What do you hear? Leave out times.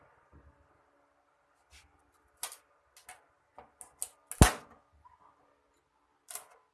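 Sharp clicks and snaps of an LED backlight strip and its plastic connector being unplugged and pried off a TV's metal back panel, about a dozen in irregular succession.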